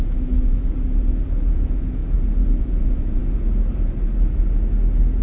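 Steady low rumble of a car's engine and road noise heard from inside the moving car's cabin.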